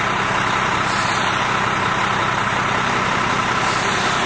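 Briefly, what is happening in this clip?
Idling engines running steadily, with a constant hum.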